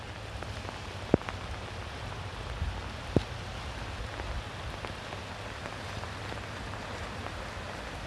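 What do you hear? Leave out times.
Steady hiss of small waves washing around shoreline rocks.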